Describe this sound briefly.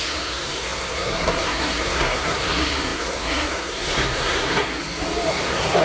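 Small electric combat robots' drive motors whirring as they drive about and push one another in the arena, with a few short knocks of contact over a steady noisy background.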